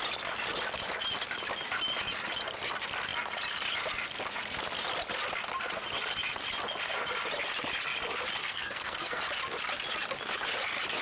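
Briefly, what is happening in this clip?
Experimental harsh-noise / musique-concrète recording: a dense, continuous texture of crackling and scraping made of countless small clicks, holding a steady level throughout.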